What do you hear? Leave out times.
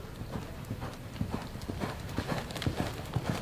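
Horse's hoofbeats on the arena's dirt footing as it lopes.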